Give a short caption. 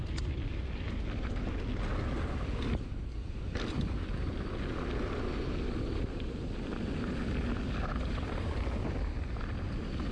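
Mountain bike descending a rocky downhill track at speed: wind rushing over the microphone, with tyres rumbling and the bike rattling over rock.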